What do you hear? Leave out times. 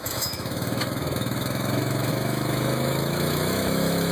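An engine runs steadily at low speed.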